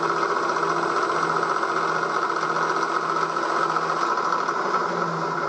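1938 Bridgeport M-head vertical milling machine running a small chamfering cutter around the edge of a steam-locomotive cylinder block: a steady whirring cutting noise.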